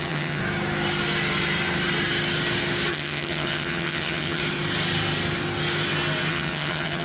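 Steady machine hum with one constant tone from a stainless-steel sink deep-drawing hydraulic press standing idle between strokes. A hiss of workshop noise rises about a second in.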